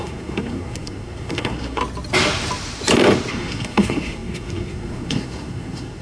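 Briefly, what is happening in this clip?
Small plastic clicks and handling noises from a snap-together plastic model kit figure as its head is pressed on and the parts are handled.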